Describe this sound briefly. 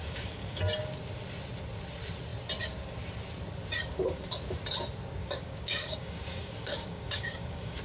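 Metal spatula scraping and clinking against a wok while vegetable strips are stir-fried over a steady sizzle.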